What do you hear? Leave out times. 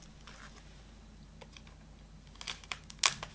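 Cellophane shrink-wrap on a CD case being cut and torn off.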